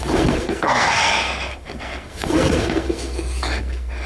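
Two attempts at kick-starting a Honda CT110 postie bike, each a noisy burst about a second long, with the single-cylinder engine turning over but not firing.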